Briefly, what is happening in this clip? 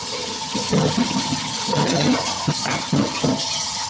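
Kitchen faucet running into a stainless steel sink as dishes are rinsed under it, with a bowl and a frying pan knocking and clattering several times.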